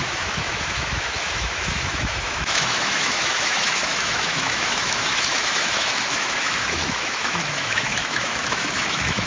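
Shallow mountain stream running and babbling over stones close to the microphone, a steady rush of water that grows stronger about two and a half seconds in. A low rumble sits under it at the start and again near the end.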